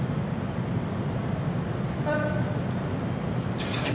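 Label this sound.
voice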